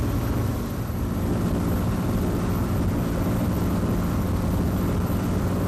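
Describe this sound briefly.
Taxi boat's engine running steadily under way, a loud low drone.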